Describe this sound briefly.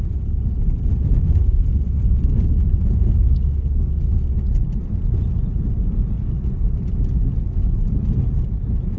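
A moving car's road and engine noise heard inside the cabin: a steady low rumble.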